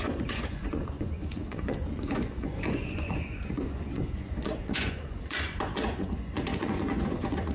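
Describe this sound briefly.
Hand ratchet with a 10 mm socket on an extension clicking rapidly in runs as bolts are spun out. The runs are broken by short pauses between bolts.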